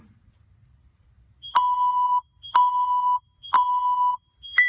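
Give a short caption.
Workout timer countdown.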